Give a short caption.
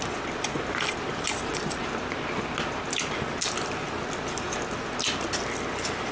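Close-miked wet chewing and mouth sounds of someone eating marinated pork ribs, with scattered sharp clicks and taps of chopsticks against a plastic takeout tray.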